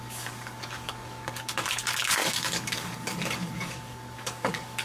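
Ink cartridge packaging being opened by hand: the cardboard box and wrapper crackle and tear in a run of irregular clicks and rustles, densest about two to three seconds in.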